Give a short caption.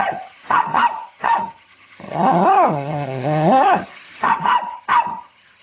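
Shih Tzu growling and barking. Low growls come first.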